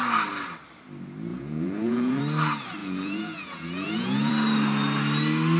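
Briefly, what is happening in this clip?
Honda GSR 1.8-litre DOHC VTEC four-cylinder engine in an Integra, revving hard as the car spins donuts on snow.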